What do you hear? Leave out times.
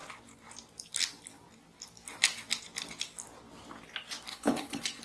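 Wet crackling and clicking of fruit pulp being rubbed over skin by hands.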